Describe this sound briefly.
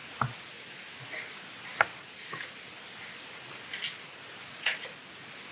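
Caulking gun loaded with a plastic tube of clear silicone sealant being handled and worked: scattered, irregular clicks and knocks of the gun's metal frame and plunger rod against the tube. The tube seems stuck, not yet feeding sealant.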